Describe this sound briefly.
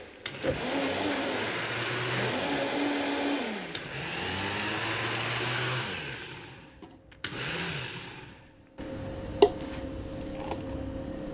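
Countertop Vitamix blender motor blending a chocolate drink. It runs steadily.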